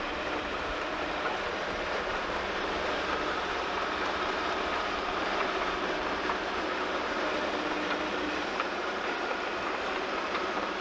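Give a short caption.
John Deere 650J crawler dozer working under load: its diesel engine runs steadily while the steel tracks clank and the blade shoves hard, dry dirt.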